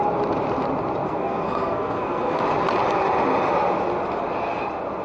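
Steady road and engine noise of a vehicle driving along a highway, as picked up by a dashcam, with two short clicks close together about halfway through.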